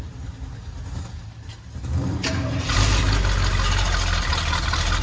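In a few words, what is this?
truck engine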